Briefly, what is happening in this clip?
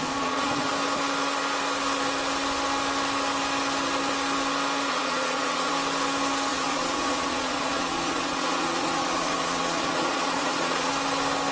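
A power tool running steadily with a constant whine.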